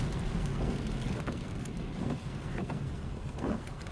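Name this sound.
rain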